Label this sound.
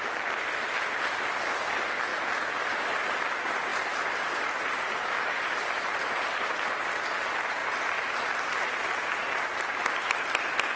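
audience applause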